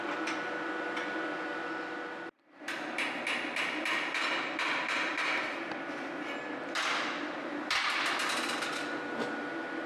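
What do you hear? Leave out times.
Flux-cored arc welding.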